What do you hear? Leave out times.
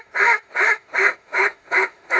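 Duck call blown by a hunter.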